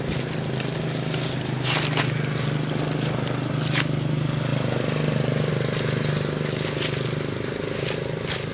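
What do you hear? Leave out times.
A steady low engine hum with scattered crackles and rustles of dry leaves underfoot.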